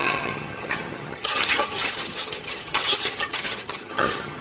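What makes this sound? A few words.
metal parts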